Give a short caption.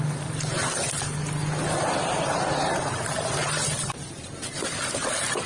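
Grainy red dirt crumbling in water in a plastic tub as hands break it up and swirl it: wet grit trickling and water sloshing, with scattered small clicks of grains.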